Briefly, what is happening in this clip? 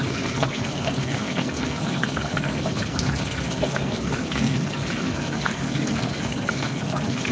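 Small ornamental stone waterfall trickling steadily down its rock steps into a garden koi pond.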